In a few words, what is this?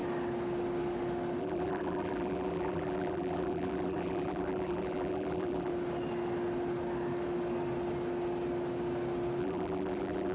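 electric train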